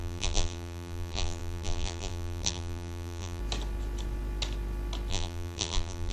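Computer keyboard being typed on: slow, irregular key clicks as a word is entered one letter at a time.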